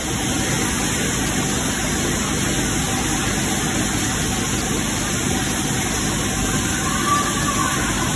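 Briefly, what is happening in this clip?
Steady hissing background noise of an aquarium hall.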